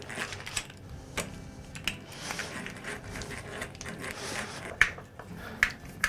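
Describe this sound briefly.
A drill boring a pilot hole into the wooden bench top through a countersunk hole in a metal mounting plate, an uneven rasping noise.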